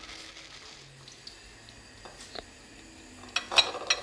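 A few light clinks and knocks of kitchen utensils and cookware around an iron karahi of heating oil, with a louder brief clatter near the end.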